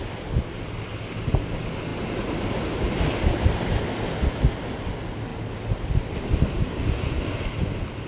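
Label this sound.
waves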